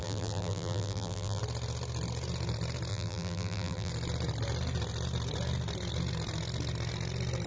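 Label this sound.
drag racing car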